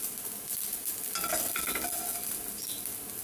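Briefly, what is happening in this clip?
Hot fried rice sizzling and crackling, with scattered light clicks over a steady high hiss.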